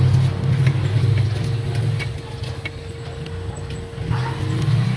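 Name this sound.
vehicle engine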